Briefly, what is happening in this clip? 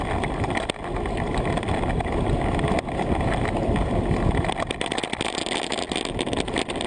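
Mountain bike riding fast down a rough dirt track: wind rushing over the bike-mounted camera, tyres running on the ground and the bike rattling.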